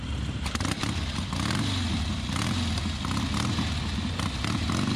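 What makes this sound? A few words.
motorcycle engine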